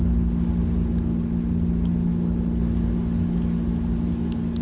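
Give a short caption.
An engine running steadily at idle, a constant low hum.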